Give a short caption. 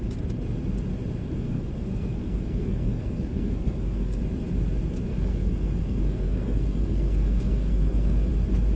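Inside the cabin of a jet airliner in descent.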